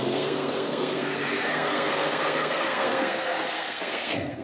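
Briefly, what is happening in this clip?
Drag race car engines: a loud rumbling idle.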